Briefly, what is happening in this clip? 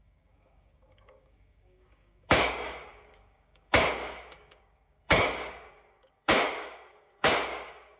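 Gunshots at an indoor range from another shooter's gun: a single shot.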